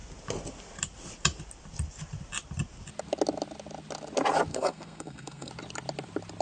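Small screwdriver tip scraping and clicking against a circuit board, prying at a chip glued down with resin: a run of faint scratches and ticks, thickest about three and a half to four and a half seconds in. A faint low hum comes in about two and a half seconds in.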